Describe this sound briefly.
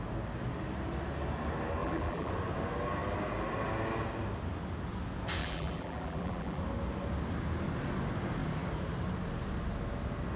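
Boeing 737-800's CFM56-7B jet engines passing overhead at climb power, a steady distant rumble.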